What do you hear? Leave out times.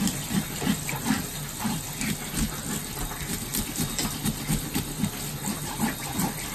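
Kitchen tap running onto fish in a stainless steel sink, water splashing steadily, with frequent irregular knocks and rubbing as gloved hands scrub and turn the black bass under the stream.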